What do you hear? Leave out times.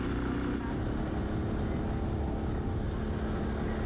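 Motorcycle engine running at a steady cruise, with wind and road noise over the microphone.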